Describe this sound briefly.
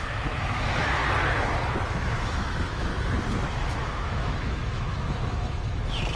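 Steady wind rumble on the microphone of a moving bicycle.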